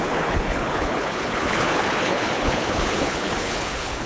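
Ocean waves washing onto the shore: a steady rush of surf that swells about two seconds in and eases off toward the end.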